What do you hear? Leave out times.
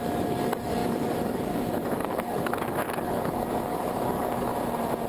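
Electric motor and propeller of a Sky Surfer RC glider running steadily in flight, a constant whine over wind rushing past the onboard camera's microphone.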